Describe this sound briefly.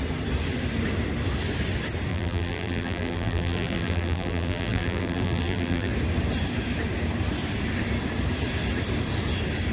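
Freight train of coal cars rolling steadily past: a continuous rumble and clatter of steel wheels on the rails.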